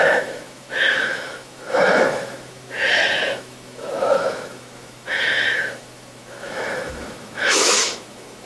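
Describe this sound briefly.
A woman breathing hard from exertion.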